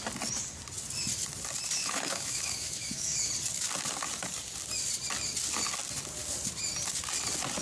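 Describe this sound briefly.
Dry, powdery charcoal-ash chunks being squeezed and crumbled by hand.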